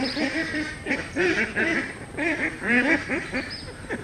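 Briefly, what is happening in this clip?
Ducks quacking in a run of repeated harsh calls.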